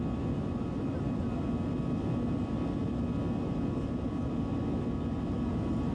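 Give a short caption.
Airbus A320's CFM56-5B turbofan engines heard inside the cabin from a seat over the wing during the climb after take-off: a steady, loud roar with a few steady whining tones over it.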